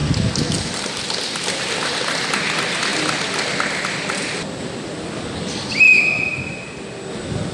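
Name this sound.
applause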